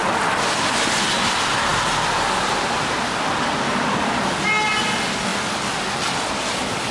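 Street traffic noise: a steady hiss of passing cars, with one short car horn toot about four and a half seconds in.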